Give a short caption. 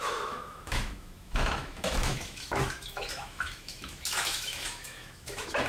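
A cleaning cloth being rinsed and wrung out in a plastic bucket of water: irregular splashing and water running back into the bucket, with a few knocks.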